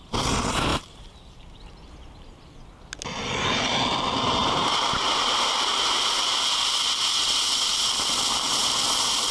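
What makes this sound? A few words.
fuse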